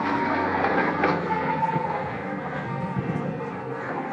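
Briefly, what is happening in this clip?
Propeller airplane engine running, its pitch wavering up and down.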